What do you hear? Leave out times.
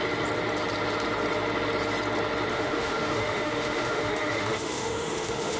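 Ikeda RM-1575 radial drill press boring into steel plate with a large twist drill under a coolant jet: a steady machine hum with several held whining tones from the spindle head, over the scraping of the cut. The tone changes abruptly a few times.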